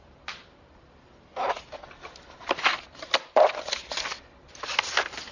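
Sheets of paper rustling and being handled at a desk, in several crackly bursts from about one and a half seconds in, after a single light click near the start.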